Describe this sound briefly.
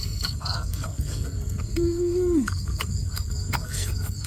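Forest insects calling steadily in two high, even tones, with scattered small clicks.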